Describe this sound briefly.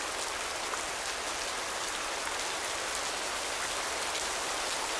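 Steady rain falling on pond water and lily pads, with scattered single drops ticking out of the hiss.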